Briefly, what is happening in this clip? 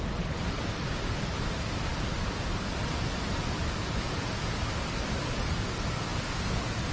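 Athirappilly Falls, a large waterfall, with its water rushing steadily and evenly.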